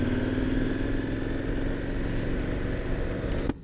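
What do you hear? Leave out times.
KTM 1090 Adventure R's V-twin engine running as the motorcycle rides at low speed.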